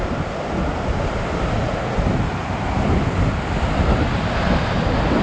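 Wind buffeting the camera microphone over ocean surf breaking on the rocky shore, a steady rush that gets stronger toward the end.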